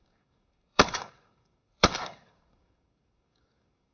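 Two shotgun shots from an Armsan 612S, about a second apart, each a sharp report with a short echoing tail. They are fired at a flushing mallard at the limit of range.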